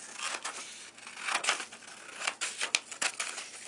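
Scissors cutting through a sheet of white paper: a series of separate snips with the paper rustling as it is handled.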